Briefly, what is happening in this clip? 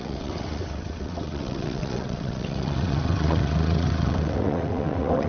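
Boat's outboard motor idling steadily on a cold start as it warms up, with a few light knocks over it.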